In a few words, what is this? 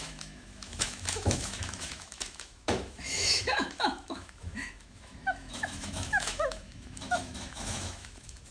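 puppy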